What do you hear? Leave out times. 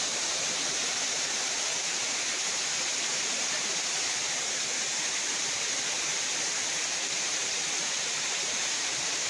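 Small waterfall splashing over layered rock ledges into a shallow rocky stream: a steady, even rush of water.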